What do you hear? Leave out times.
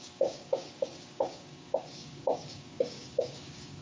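Dry-erase marker writing on a whiteboard.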